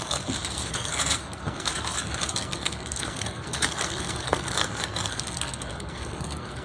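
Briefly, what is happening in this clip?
Clear plastic protective film on a diamond painting canvas crinkling as the canvas is handled, a continuous run of irregular small crackles.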